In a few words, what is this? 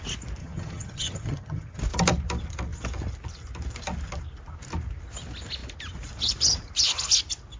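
songbird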